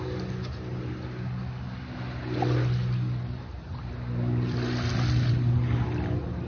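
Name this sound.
waves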